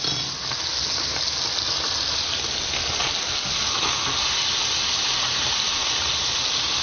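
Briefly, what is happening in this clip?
Mutton snapper fillets sizzling steadily in butter in a cast iron skillet.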